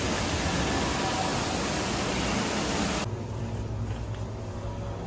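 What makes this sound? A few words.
ambient noise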